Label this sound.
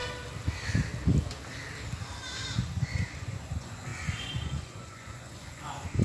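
horn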